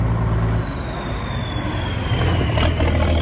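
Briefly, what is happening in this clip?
Ex-military 6x6 cargo truck driving up and passing close by.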